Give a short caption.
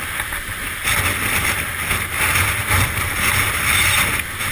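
Mountain bike rolling fast down a gravel and rock trail: tyre crunch and frame rattle under wind noise on the camera microphone.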